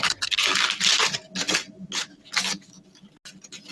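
A sheet of paper being ripped and crumpled by hand: a run of short, irregular rips and rustles over the first few seconds, thinning out and growing faint near the end.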